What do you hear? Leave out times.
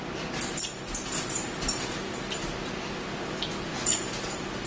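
Eating sounds close to the microphone.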